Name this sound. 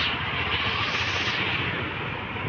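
boiling liquid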